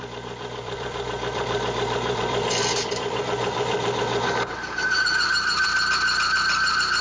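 Timken extreme pressure test machine running with a steel test bearing pressed against its rotating, oil-bathed race: a machine grinding that grows steadily louder as the load goes on, then a steady high-pitched metal-on-metal squeal from about four and a half seconds in. The lubricant, new oil with an additive, is failing under the pressure, and the bearing seized at about 55 pounds of force.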